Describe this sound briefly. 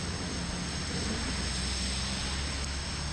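Heavy rain falling steadily on a flooded street.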